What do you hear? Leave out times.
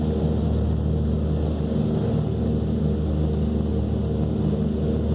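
Douglas DC-3's twin radial piston engines and propellers running steadily at high power through the takeoff roll and climb-out, heard from inside the cabin as a loud, even drone.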